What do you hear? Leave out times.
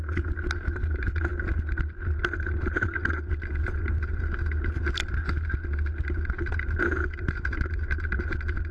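GT DHI downhill mountain bike rolling down a snowy trail, heard through a GoPro fixed to the bike.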